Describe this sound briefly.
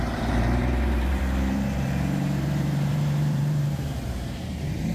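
Semi trucks, Peterbilt and Kenworth tractor units, passing one after another with their diesel engines running loud and deep. The engine pitch shifts up and down as each truck pulls by.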